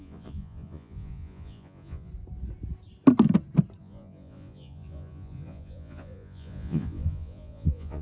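A pigeon cooing: a run of short, low, arching hoots through the second half. Before that, a few loud knocks come in quick succession just before three and a half seconds in.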